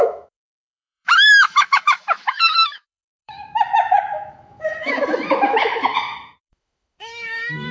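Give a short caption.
Spotted hyena calls in several short takes separated by brief silences: a rising whoop.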